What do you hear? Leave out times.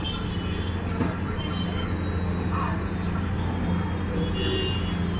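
Steady low rumble and hum of street traffic.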